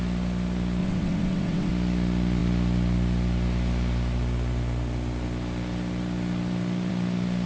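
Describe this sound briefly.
Steady electrical hum with a buzz of several pitches over loud hiss, the noise of an old videotape transfer. It stays level throughout.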